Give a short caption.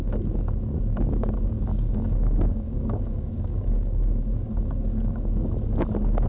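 Steady low rumble of wind and road vibration picked up by a bicycle-mounted action camera as the bike climbs slowly, with a few sharp clicks and knocks scattered through it.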